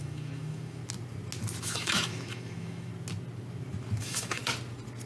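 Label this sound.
playing cards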